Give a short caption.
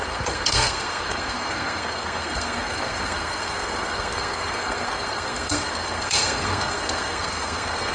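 Metal ladle clinking and scraping against a stainless steel pot as braised meat and mushrooms are scooped out.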